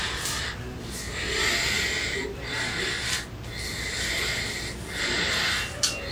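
Razor scraping through lathered stubble in a series of short strokes, each under a second with brief pauses between, and a single sharp click about five and a half seconds in.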